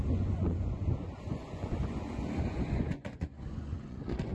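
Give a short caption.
Heavy truck running at highway speed: a steady, loud low engine rumble mixed with road and wind noise.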